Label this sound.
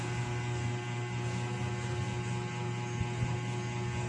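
mains hum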